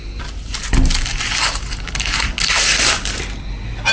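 A dull knock about a second in, followed by about two seconds of crinkling and rustling from handling in the kitchen, and a light click near the end.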